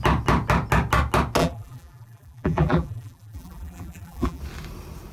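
A chisel chopping out dovetail waste in oak: a quick run of about eight knocks, then a couple more about halfway through and a faint one after.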